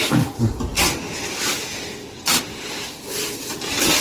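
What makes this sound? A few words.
knock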